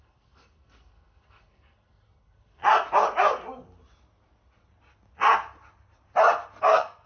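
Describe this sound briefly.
Siberian husky barking up at birds it is hunting: about a dozen short barks, in ones, twos and threes, with pauses between them.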